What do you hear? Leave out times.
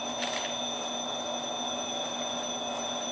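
Elevator alarm bell ringing steadily while the doors are held open by an obstruction.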